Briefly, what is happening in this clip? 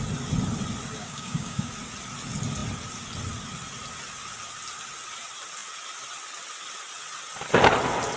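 Heavy rain hissing steadily through a thunderstorm.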